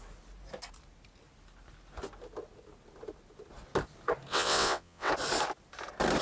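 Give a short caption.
Hand teardown of a plastic air-purifier housing: screws being undone with a screwdriver and plastic panels handled and set down on a bench, giving scattered clicks, knocks and scrapes.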